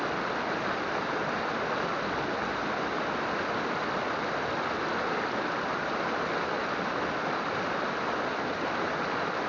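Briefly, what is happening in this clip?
Mountain river flowing, a steady rush of water without a break.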